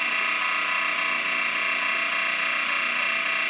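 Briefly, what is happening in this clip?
Heavy-duty 1.5-horsepower electric meat grinder running steadily as it grinds cooked meat scraps, its motor a constant whine.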